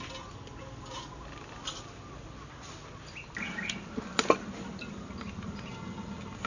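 Cooking oil poured in a thin stream into an aluminium pot, with a couple of sharp metal clinks against the pot a little before halfway. Birds chirp faintly throughout.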